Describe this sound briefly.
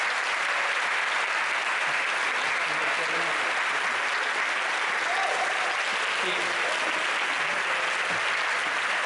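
Concert audience applauding, a steady, sustained clapping.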